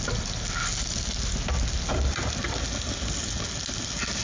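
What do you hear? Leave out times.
Egg-dipped bread slices frying in butter in a flat pan.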